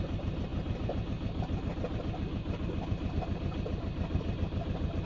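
A sailboat's engine running steadily at low speed, a rapid, even low pulsing, as the boat motors slowly up a creek.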